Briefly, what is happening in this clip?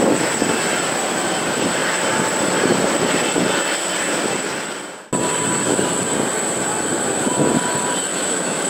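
Boeing 777-200LR's GE90 turbofan engines running steadily at low power as the airliner rolls out and taxis after landing, with a thin steady high tone over the rumble.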